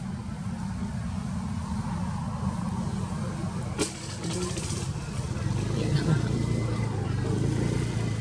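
A motor vehicle engine running steadily with a low rumble that gets a little louder in the second half, with faint voices in the background and a single sharp click about four seconds in.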